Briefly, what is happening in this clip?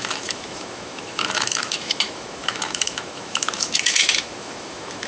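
Double-sided tape pulled in short pieces from a handheld tape dispenser and pressed onto paper strips.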